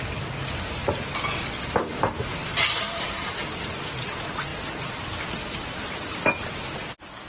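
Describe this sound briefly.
Steady rain falling.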